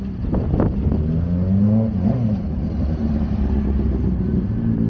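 Car engines running in slow traffic, with one engine revving up and back down about two seconds in.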